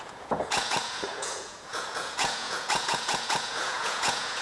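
Airsoft guns firing single shots: about eight sharp cracks at uneven intervals, some in quick succession.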